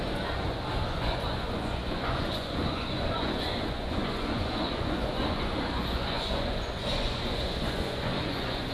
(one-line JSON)
{"title": "保安市場, 台南市 - in the market", "date": "2017-02-18 11:10:00", "description": "in the market", "latitude": "22.99", "longitude": "120.19", "altitude": "9", "timezone": "Asia/Taipei"}